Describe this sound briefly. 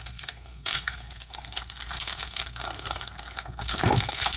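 Foil Pokémon booster-pack wrapper being torn open and crinkled by hand: irregular ripping and crackling.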